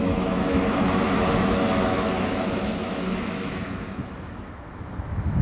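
Pilatus PC-12's single PT6A turboprop at takeoff power: a loud propeller drone with steady tones over a rushing hiss, fading away about three and a half seconds in. An uneven low rumble of wind on the microphone follows.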